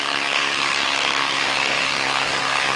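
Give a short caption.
Bosch Freak 18V cordless impact driver hammering without a break as it drives a long lag screw into a wooden stump.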